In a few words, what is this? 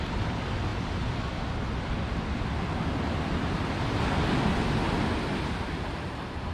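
ocean surf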